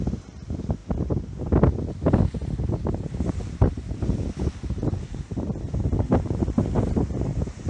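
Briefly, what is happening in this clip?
Surf breaking and washing against jetty rocks, with strong wind buffeting the microphone in irregular low rumbling gusts.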